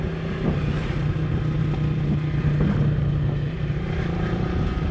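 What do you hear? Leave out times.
Motorcycle engine running steadily at cruising speed, with road and wind noise; the engine pitch shifts slightly a couple of times.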